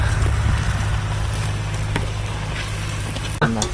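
A steady low mechanical hum, like a motor running, with a brief pitched voice-like sound about three and a half seconds in.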